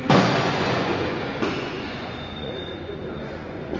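A sudden thud followed by about a second of loud rushing noise that cuts off abruptly, then faint voices in a gym.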